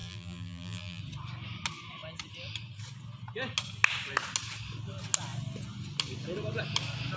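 Scattered sharp taps and clicks, a dozen or so at irregular intervals, over a low steady hum.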